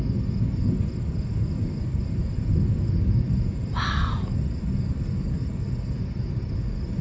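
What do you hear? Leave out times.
Continuous low, rolling rumble of distant thunder from a storm with near-constant lightning, swelling and fading without a break.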